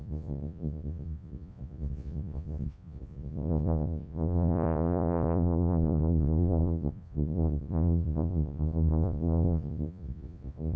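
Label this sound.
microphone noise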